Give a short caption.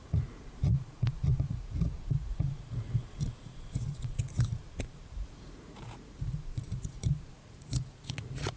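Stickers handled, pressed on and peeled off a microphone right at the mic.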